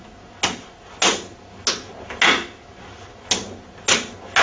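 Bare hands slapping together in a partner blocking drill, palms sliding off each other like a quick high five: eight sharp smacks, roughly two a second, with a longer gap a little past the middle.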